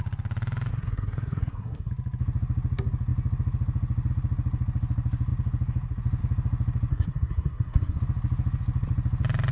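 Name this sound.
ATV engine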